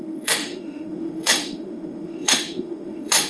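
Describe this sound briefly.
Hammer blows on a 1/8-inch fuller held against a steel bear head, texturing the beard and sideburns.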